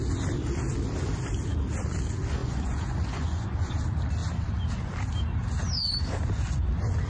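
Outdoor ambience dominated by a steady, uneven low rumble of wind on the microphone, with one short high falling chirp near the end.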